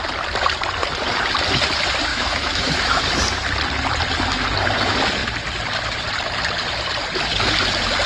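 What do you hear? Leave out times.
Shallow creek water rushing and splashing through a breach in a beaver dam, with occasional splashes as sticks and leaves are pulled out of it by hand.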